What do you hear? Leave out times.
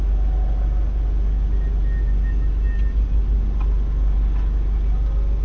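Car engine idling while the car is stopped, heard from inside the cabin as a steady low rumble.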